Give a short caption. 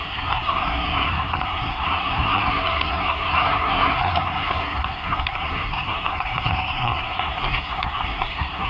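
Ride noise from a helmet-mounted camera on a mountain bike rolling along a dirt track: a steady rushing hiss over a low rumble, with many small rattles and ticks from the bumps.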